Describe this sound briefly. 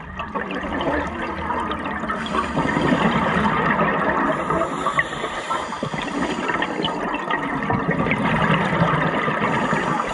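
Scuba diver breathing through an open-circuit regulator underwater.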